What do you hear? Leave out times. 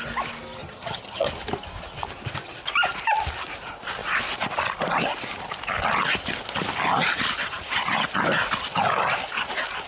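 Two dogs play-fighting.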